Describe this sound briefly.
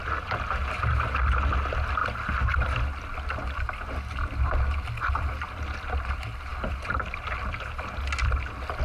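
A racing kayak moving fast through flat water: water washing along the hull, with frequent short splashes and a low rumble.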